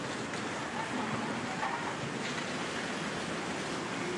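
Debris-laden mudflow (aluvión) of the overflowing Río Salado surging through the streets: a loud, steady rushing noise with wood and debris cracking in it.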